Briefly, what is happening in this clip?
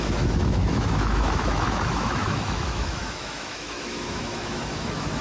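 Outdoor heat pump condenser units running in cooling mode, a steady hum of fan and compressor.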